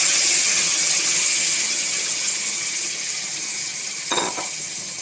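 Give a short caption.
Marinated chicken pieces sizzling in hot mustard oil in a kadai, loud just after they go in and dying down steadily.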